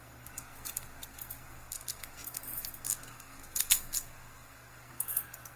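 A Sparrows City Rake scraping and clicking against the pins inside a laminated steel padlock, held under a tension wrench while it is raked open. The faint, irregular metallic ticks are loudest about four seconds in, with a few more clicks near the end.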